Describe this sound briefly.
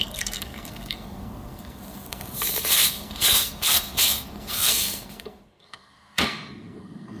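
Water and milk poured into a saucepan onto cubes of butter.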